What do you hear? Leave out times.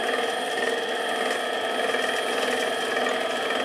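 A click.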